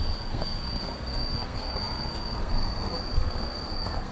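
A cricket's steady high-pitched trill, broken into phrases by brief gaps about every half second, over a low background rumble.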